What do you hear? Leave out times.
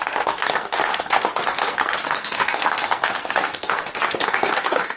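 Applause from a crowd: many hands clapping at once, keeping a steady level without a break.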